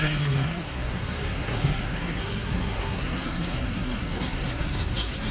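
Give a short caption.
Street traffic.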